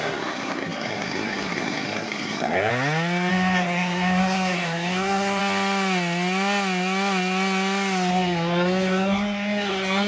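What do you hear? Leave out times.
Chainsaw running at high revs while cutting wood, a tree trunk grown up among the car's parts.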